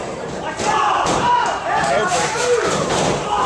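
Heavy thuds of wrestlers' bodies and feet on a wrestling ring's canvas, with spectators shouting; the loudest impact comes a little after two and a half seconds in.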